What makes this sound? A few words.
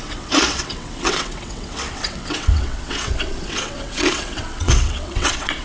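chewing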